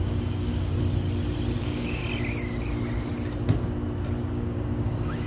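Steady outdoor background of insects with a low, constant hum underneath, a few short chirps, and one sharp click about three and a half seconds in.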